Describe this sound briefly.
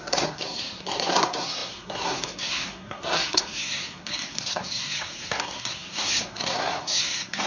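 Scissors cutting through a sheet of paper pattern in a run of uneven snips.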